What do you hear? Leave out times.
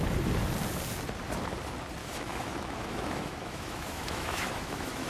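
Storm at sea: heavy wind and rain with waves washing against an inflatable life raft, a loud, steady rush of noise with sharper surges now and then.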